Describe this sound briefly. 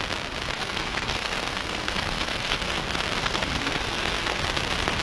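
Steady, even rushing noise, like heavy rain or white noise, that cuts in and cuts out abruptly.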